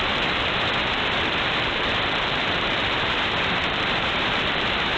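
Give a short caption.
Loud steady static hiss from the audio channel of an analog FPV video receiver.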